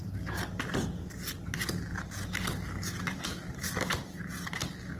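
Pokémon trading cards slid one behind another in the hands as a booster pack is looked through: a quiet, irregular string of crisp card snaps and swishes.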